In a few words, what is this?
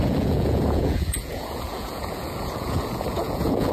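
skis on snow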